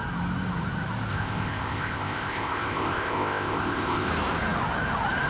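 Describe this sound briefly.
Fire engine sirens.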